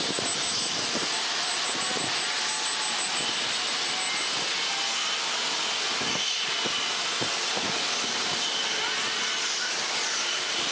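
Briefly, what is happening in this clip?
Steady jet aircraft noise: a constant rushing hiss with a steady whine over it, holding one level throughout.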